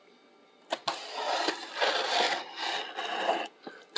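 Hobby knife slitting the plastic shrink wrap on a cardboard model-kit box, and the film rustling and tearing as it is cut and pulled. It is a scratchy noise in three or so strokes, starting about a second in after a sharp click, with a couple more clicks near the end.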